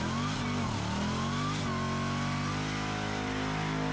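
Ford Mustang V8 revving hard: the engine note climbs twice, dropping back after each, then is held at a steady pitch from about two seconds in.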